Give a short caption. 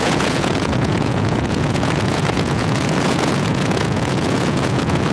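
Motorcycle ridden at highway speed: loud, steady wind rush on the microphone over the engine's running drone.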